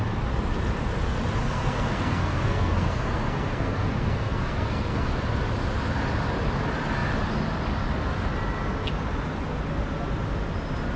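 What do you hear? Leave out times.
Steady city street traffic noise: a continuous low rumble of passing motor vehicles.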